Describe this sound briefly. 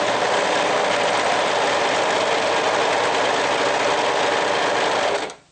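Brother 1034D serger (overlocker) running at a steady speed, stitching a seam through fabric.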